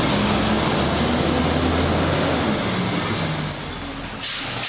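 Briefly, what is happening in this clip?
Rear-loader garbage truck's diesel engine working its packer hydraulics.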